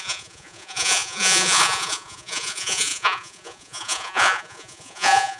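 Fingers picking through rice and fish on a ceramic dinner plate: scattered scrapes and taps. About four seconds in there is a sharp knock, and near the end a clink that rings briefly.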